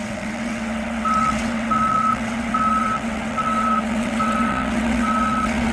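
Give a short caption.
John Deere compact track loader with a forest mulcher head running with a steady hum.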